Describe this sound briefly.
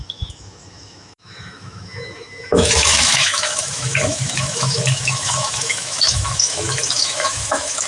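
Chopped onions frying in hot oil in a metal kadhai.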